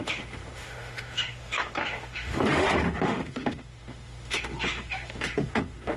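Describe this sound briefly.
Plastic push-pin fasteners and trim panel on a Kawasaki KRX 1000 being worked loose with a small tool: scattered sharp clicks and plastic knocks.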